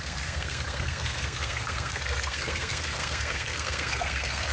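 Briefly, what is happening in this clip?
Backyard koi pond waterfall: water trickling down stones over the pond liner and splashing steadily into the pond.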